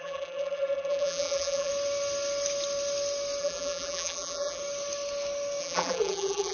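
Small electric geared motor whining steadily as it tips a miniature tractor trolley's bed, with a high hiss of small stones sliding out of it from about a second in. Near the end the whine drops in pitch and then stops.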